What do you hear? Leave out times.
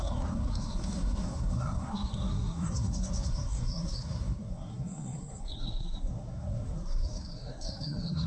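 Small birds chirping and trilling over and over.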